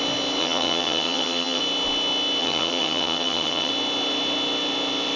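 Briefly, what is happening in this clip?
Snap-On 1650 PSI electric pressure washer running steadily, its motor and pump giving a constant high whine over the hiss of the water jet spraying onto wooden fence boards.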